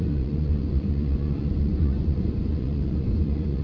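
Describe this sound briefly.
Airbus A320neo cabin noise during the descent to land: a steady low rumble of engines and airflow with one constant hum-like tone above it.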